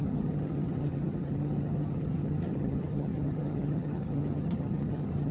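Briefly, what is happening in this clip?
Jet airliner cabin noise heard from a window seat in flight shortly after takeoff: the steady noise of the engines and the air rushing past, with a faint steady hum in it.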